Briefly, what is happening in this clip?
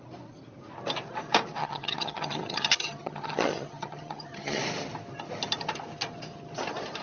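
Irregular metal knocks and clanks of steel chassis parts being positioned and hammered on a truck frame.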